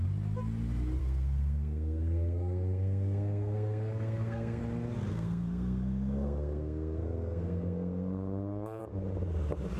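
Small petrol car engines accelerating hard past the camera, one car after another. The pitch climbs in about three rising sweeps, the last one the steepest, and cuts off sharply about eight and a half seconds in.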